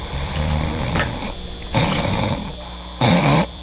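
A person asleep in bed snoring: low, rasping breaths through the nose and throat, then a short, louder huff of breath a little over three seconds in.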